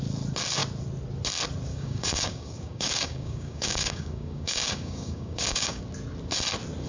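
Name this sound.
metalwork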